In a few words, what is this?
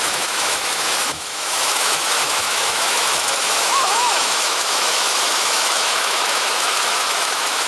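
hail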